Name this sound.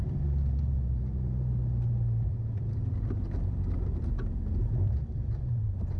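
car engine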